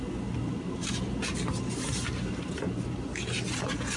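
Paper rustling and a few soft clicks as a thin paperback picture book is opened and its pages are turned. The rustles come in a string of short bursts starting about half a second in.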